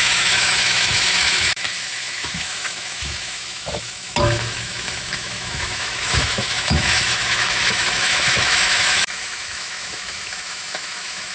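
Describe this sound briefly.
Chicken legs sizzling as they fry in a hot stainless steel pan.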